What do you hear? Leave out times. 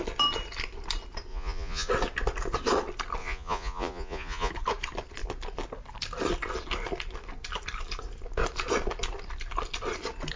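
Close-miked eating: wet slurping and chewing of fish in broth, with wooden chopsticks clicking and scraping against a ceramic bowl.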